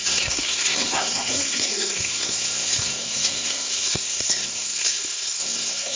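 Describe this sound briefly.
Chunks of potato, radish, papaya, green banana and yardlong beans sizzling in hot oil in a wok, stirred with a metal spatula that scrapes and clicks against the pan.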